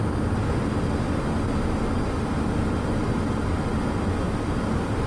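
Steady in-flight cabin noise of a Beechcraft Premier 1A climbing out: rushing airflow and the even drone of its twin Williams FJ44 turbofan engines.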